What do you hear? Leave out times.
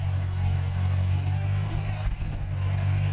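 Engine of a homemade tractor-backhoe running steadily while its hydraulic backhoe arm is worked, the pitch dipping briefly a few times.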